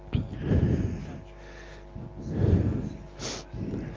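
Two muffled, breath-like puffs of air on a close microphone, about two seconds apart, the first starting sharply, over a faint steady hum.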